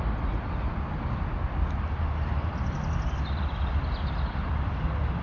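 Outdoor town ambience: a steady low rumble with a few faint, high, short chirps a little past the middle.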